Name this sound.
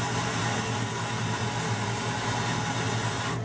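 torch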